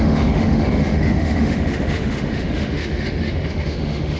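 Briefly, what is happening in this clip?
Diesel locomotive hauling a passenger train approaching and passing.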